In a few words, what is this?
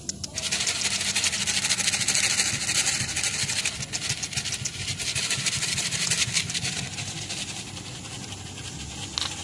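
insects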